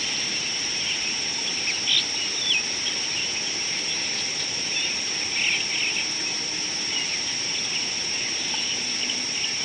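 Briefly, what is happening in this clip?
Bushland ambience.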